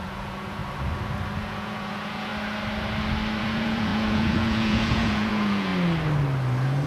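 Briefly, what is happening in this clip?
Fiat 127 race car's four-cylinder engine running hard.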